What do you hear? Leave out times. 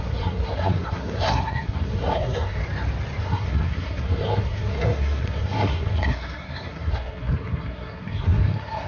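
Motorcycle-tricycle engine running with a low rumble while the vehicle drives along a street, with wind on the microphone and passing road traffic.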